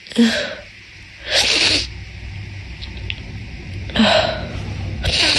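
A woman sneezing repeatedly from allergy congestion, four sudden bursts about one to two seconds apart.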